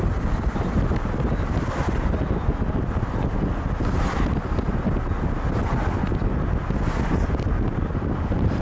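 Wind buffeting the microphone over the steady low rumble of a moving car, with several brief whooshes of passing air and traffic, one as another car goes by about five and a half seconds in.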